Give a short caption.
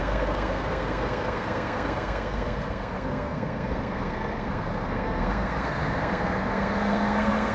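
Heavy diesel truck engines running.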